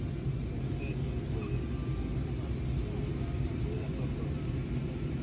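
Airbus airliner cabin noise heard from inside: a steady low rumble of engines and air that holds an even level throughout.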